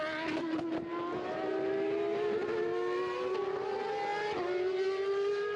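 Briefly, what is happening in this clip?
McLaren Mercedes Formula One car's high-revving engine.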